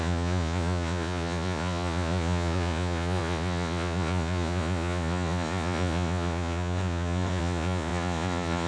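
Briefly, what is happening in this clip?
Kubota DC-60 combine harvester's diesel engine running steadily while the machine cuts and threshes lodged rice, a constant low hum under an even mechanical rush.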